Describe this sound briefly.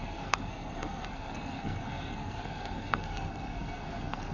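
Steady soft outdoor noise of a kayak on calm water.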